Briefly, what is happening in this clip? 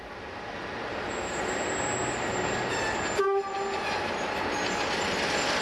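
CFR 060-EA (LE 5100 kW) electric locomotive running.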